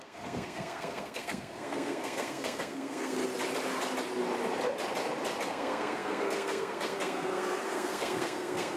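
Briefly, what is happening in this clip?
JNR 103 series electric commuter train running along the platform and slowing: wheels clack over the rail joints, and a motor whine falls slowly in pitch as the train brakes.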